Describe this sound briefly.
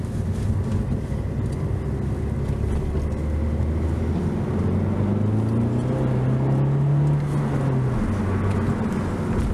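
Alfa Romeo Giulietta 1.6 JTDm-2 four-cylinder turbodiesel heard from inside the cabin while driving, its electric exhaust bypass valve closed.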